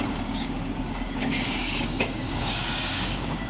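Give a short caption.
Stewartstown Railroad No. 9 'Mighty-Mo', a small diesel switcher locomotive, running under load as it pulls a passenger coach out.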